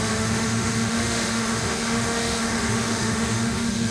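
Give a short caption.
Motor and propeller of a radio-controlled model aircraft, heard close up from on board: a steady buzzing whine whose pitch rises and falls several times as the throttle changes.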